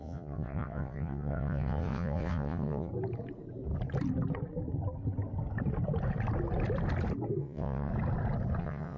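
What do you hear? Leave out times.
Scuba regulator breathing heard underwater.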